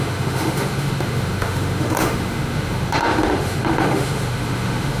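Child-resistant safety cap on a metal can of acetone being worked open by hand: a few sharp plastic clicks and scrapes, the loudest about three seconds in, as the cap resists opening. A steady low hum runs underneath.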